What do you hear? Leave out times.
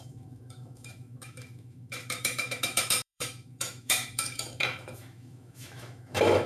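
Light clinks and scrapes of a utensil against a mixing bowl as semolina cake batter is poured into a glass baking dish, over a steady low hum.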